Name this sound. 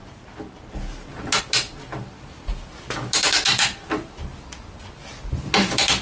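ratchet wrench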